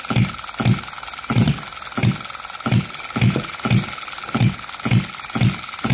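Scale model four-stroke petrol hit-and-miss engine running at a slow governed speed, firing with a sharp pop about twice a second. The owner says the ignition is firing just before top dead center rather than just after.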